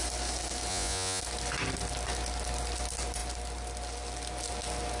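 Egg omelette sizzling in a hot non-stick frying pan while a spatula and spoon fold it over, with light utensil clicks against the pan and one louder knock about one and a half seconds in.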